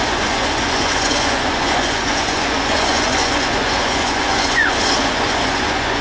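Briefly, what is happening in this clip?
Mobile crane's diesel engine running steadily with a rumbling noise.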